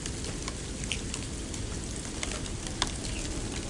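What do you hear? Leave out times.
Snow crackling: a steady fine hiss dotted with many small, sharp crackles and clicks.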